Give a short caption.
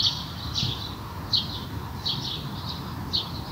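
Small songbirds chirping and twittering, many short high calls following one another quickly and overlapping.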